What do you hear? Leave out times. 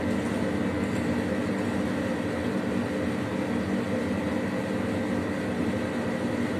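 Steady machine hum over a hiss: a low drone with a faint high tone above it, unchanging and with no separate strokes or knocks.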